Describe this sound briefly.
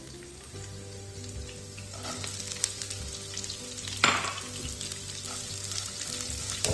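Oil sizzling in a non-stick frying pan as a tempering of lentils, cashews, dried red chillies and green chillies fries, with sliced onion stirred in with a spatula.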